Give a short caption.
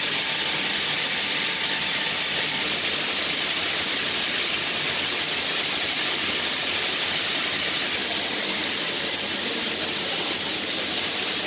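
Steady, loud hiss of running hatchery equipment.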